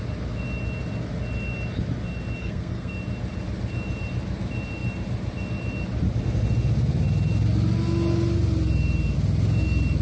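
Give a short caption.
A heavy truck's reversing alarm gives a steady high beep, repeating evenly, over the truck's engine running.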